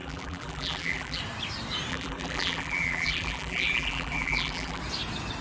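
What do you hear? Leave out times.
Light rain with songbirds singing over it: a soft steady hiss of rain under many short high chirps and twittering, warbling phrases from several birds throughout.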